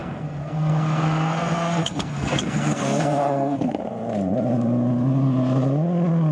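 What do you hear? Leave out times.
Ford Focus WRC rally car's turbocharged four-cylinder engine revving hard at full speed through the gears, its pitch climbing and dropping with each shift and falling as the car goes by. Several passes are joined together.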